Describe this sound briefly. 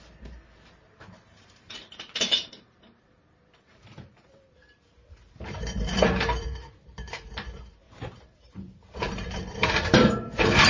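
Irregular metal clanks, knocks and rattles in bursts, with quieter gaps between: a car's steel rear axle and trolley jack being worked out from under the car.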